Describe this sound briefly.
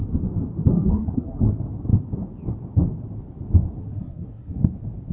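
Thunder: a low rumble builds.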